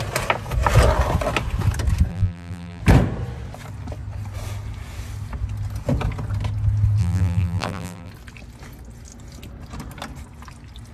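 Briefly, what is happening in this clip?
Handling noises around a disposable aluminium foil pan.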